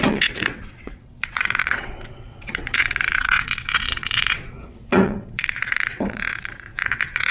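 Corrugated plastic split-loom wire cover crackling and clicking in quick bursts as gloved hands work cables into it and slide along its ribs, with a few soft handling thuds in between.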